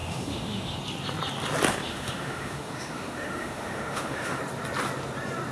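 A bird calling a rapid run of short, repeated notes for a few seconds, over a few sharp clicks.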